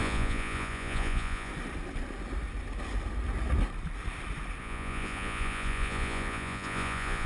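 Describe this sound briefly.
Wind buffeting the microphone of a pole-mounted action camera during a fast downhill run, over the rough scraping hiss of riding on hard, crusty snow. The noise rises and falls unevenly throughout.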